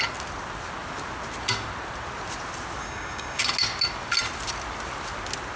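A few sharp clicks and knocks over a quiet background, with a quick cluster of them about three and a half to four and a half seconds in, one briefly ringing.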